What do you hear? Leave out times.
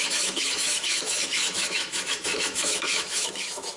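Small hand plane taking many quick, short shaving strokes along a cypress fingerboard blank.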